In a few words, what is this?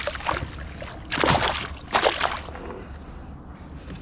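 splashing fish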